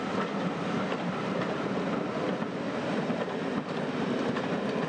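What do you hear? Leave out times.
Steam locomotive working a train past at close range, its exhaust beating steadily with a hiss of steam.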